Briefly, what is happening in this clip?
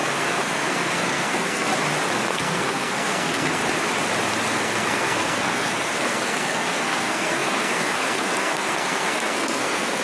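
Heavy rain pouring down onto wet paving, a steady, unbroken hiss of falling rain and splashing water.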